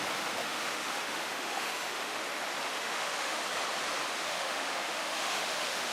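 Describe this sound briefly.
Ocean surf breaking and washing in.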